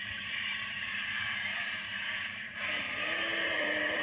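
High-speed RC boat's motor running with water churning around the hull; about three seconds in it gets louder and a steady whine sets in.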